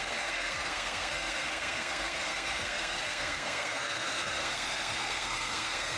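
Handheld hair dryer running steadily: a rush of blown air with a thin high whine. It dips briefly about three seconds in and comes back slightly louder.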